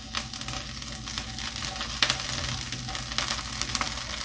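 Ginger and sliced shallot sizzling quietly in hot oil in a nonstick wok, with light scrapes and taps of a spatula stirring them; a sharper tap about two seconds in.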